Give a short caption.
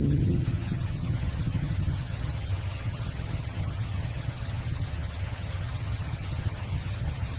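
Insects trilling steadily in a continuous high-pitched drone.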